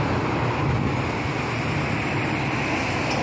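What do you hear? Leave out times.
Road traffic noise.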